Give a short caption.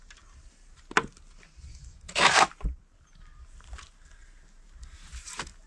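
Metal shovel scraping and scooping ash out of a cinder-block hearth into a metal basin: a string of short gritty scrapes and crunches at irregular intervals.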